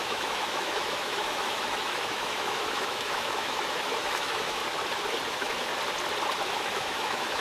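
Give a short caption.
Small rocky forest stream running.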